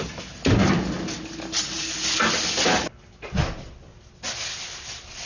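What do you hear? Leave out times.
Kitchen handling noises.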